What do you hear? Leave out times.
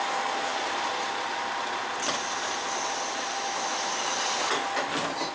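Chizu Express HOT3500-series diesel railcar idling at a platform with a steady hum.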